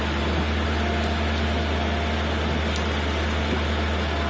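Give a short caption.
Caterpillar excavator's diesel engine running steadily close by while its bucket digs.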